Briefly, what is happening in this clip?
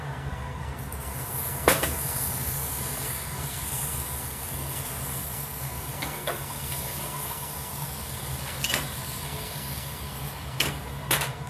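Powerful range-hood vent fans running with a steady low drone, over blackening fish fillets sizzling in a smoking-hot skillet, with a few clicks of the pan and utensils.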